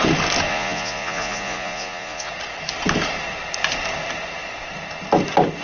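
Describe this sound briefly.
Hand handling noise as plastic wire nuts are twisted onto the switch's wire leads and the house wires at an electrical box: scattered rustles, scrapes and small plastic clicks.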